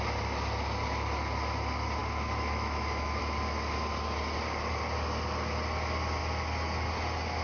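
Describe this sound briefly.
Honda four-stroke outboard motor running steadily at speed as the boat planes, with a rush of water and wind.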